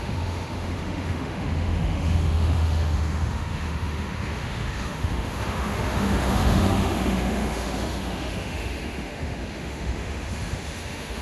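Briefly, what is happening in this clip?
Road traffic on wet asphalt: tyres hissing on the rain-soaked road as vehicles pass, each pass swelling and fading.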